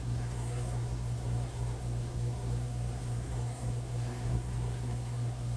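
Steady low electrical hum, with two faint short high chirps about a second and about three seconds in.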